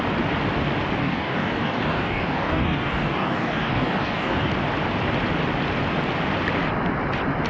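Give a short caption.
Water spilling over a low concrete weir, a steady rushing.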